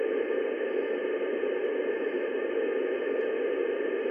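Steady FM static hiss from an Icom IC-9700 transceiver on the ISS repeater's UHF downlink, with no voice on the channel.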